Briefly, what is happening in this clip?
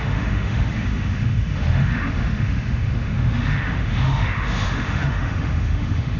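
Kawasaki KFX 700 V-Force quad's V-twin engine running under throttle as it rides across sand, its deep rumble filling the inside of a concrete cooling tower.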